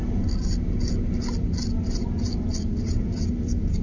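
Metal needle tool scoring a firm clay patch: a faint quick run of short scratchy strokes, about three or four a second. The surface is being scratched up to prepare it for slip and joining.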